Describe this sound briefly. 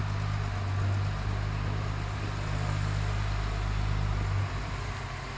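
Diesel railcar SA133 running at low speed.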